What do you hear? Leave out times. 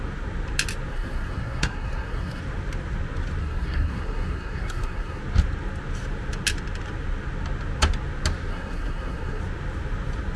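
Small clicks and light knocks of a screwdriver working the screws of a portable suction aspirator's plastic housing, and of the plastic parts being handled, over a steady low hum.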